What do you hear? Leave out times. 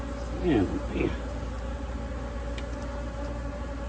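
A crowd of honey bees buzzing steadily around an open hive, a continuous droning hum. The colony is agitated and defensive at being opened.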